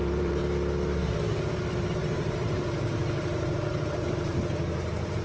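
Motorboat engine running steadily under way, with water rushing and splashing along the hull; the engine's low hum changes about half a second in.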